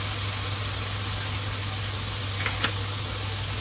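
Vegetables sizzling steadily in a nonstick wok as oyster sauce is poured in, over a steady low hum, with a few light clicks near the end.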